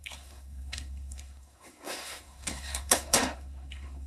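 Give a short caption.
Two people eating pumpkin porridge with fruit: quiet chewing.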